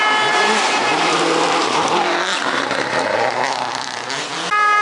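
Rally cars driven hard past on a gravel stage, engines revving up and down over the hiss of tyres and thrown gravel. Near the end the sound switches abruptly to a steadier, higher engine note.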